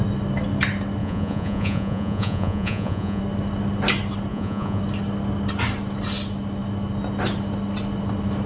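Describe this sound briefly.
Close-up eating sounds: chewing and wet mouth smacks with scattered light clicks of a spoon and chopsticks on dishes, over a steady low hum.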